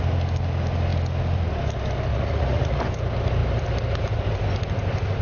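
BMW boxer flat-twin motorcycle engine running on the move, its note shifting about two seconds in, with wind rushing past and a light rattle of small clicks throughout.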